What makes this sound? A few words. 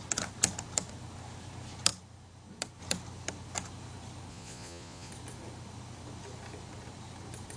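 clicks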